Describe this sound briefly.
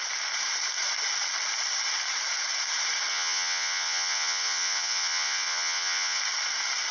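Slices of beef sizzling in a small frying pan on an Iwatani single butane burner: a steady hiss with scattered small pops.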